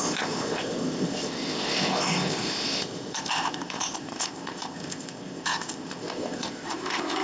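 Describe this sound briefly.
Small painted steel press parts being handled and set down on a wooden board.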